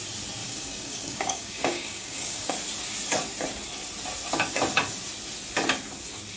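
Prawns sizzling in hot oil and masala in a stainless steel kadai, with a spatula scraping and knocking against the pan as they are stirred. The sizzle is steady; the spatula strokes start about one and a half seconds in and come irregularly, roughly a dozen of them.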